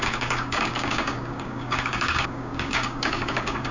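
Typing on a computer keyboard: a quick, steady run of keystroke clicks, with a low steady hum underneath.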